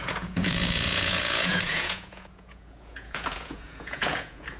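Cordless impact wrench hammering on a wheel lug nut to loosen it, one burst of about a second and a half. A few light clicks and knocks follow.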